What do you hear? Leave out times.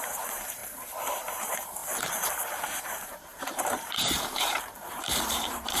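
Rustling and irregular sharp knocks of clothing and gear rubbing against a chest-worn body camera inside a police car, over a steady background noise.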